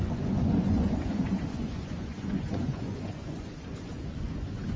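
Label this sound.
thunderstorm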